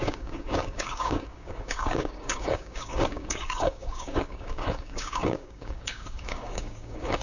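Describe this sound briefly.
Close-up crunching and chewing of shaved ice.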